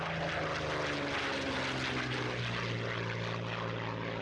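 Propeller-driven piston aircraft engine running as a steady drone, its pitch falling slightly partway through.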